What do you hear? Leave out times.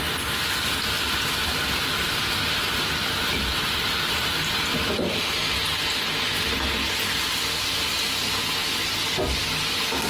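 Yam croquettes deep-frying in a small saucepan of hot oil: a steady sizzle that slowly dies down. Over it come about a dozen sharp clicks of metal tongs against the pan and plate as the croquettes are lifted out.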